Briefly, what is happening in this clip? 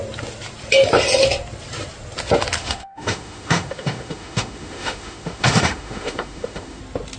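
A knife working on a large fish laid on a metal tray: scrapes, taps and metal clinks.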